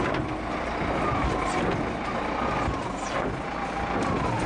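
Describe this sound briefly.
Cat 936F wheel loader running, its engine steady under a whine that keeps wavering up and down in pitch. Scattered clicks and knocks come through.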